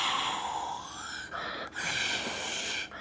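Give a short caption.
A child blowing hard through a thin straw into slime, inflating a slime bubble. Three long breathy blows.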